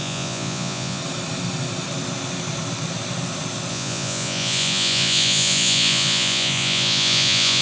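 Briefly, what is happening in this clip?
High-speed dental drill hissing as it cuts out an amalgam (mercury) filling, with the high-volume suction running steadily underneath.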